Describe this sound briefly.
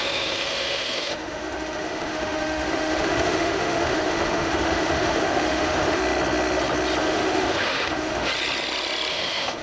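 Cordless drill driving screws into a wooden cabinet top in five short runs.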